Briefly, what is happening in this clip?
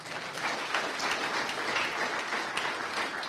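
Audience applauding.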